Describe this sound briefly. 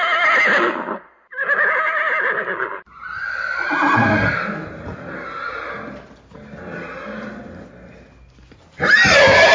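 Horses neighing and whinnying, one call after another with short pauses between.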